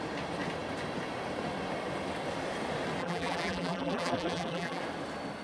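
Freight train's covered hopper cars rolling past close by, steel wheels clattering over the rail joints. The noise falls away near the end as the last car goes by.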